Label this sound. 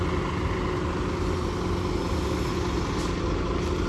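bus engine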